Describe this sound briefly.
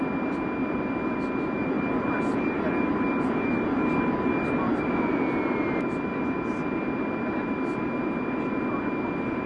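DJI FPV drone's motors and propellers running, a steady whine over a dense rushing noise.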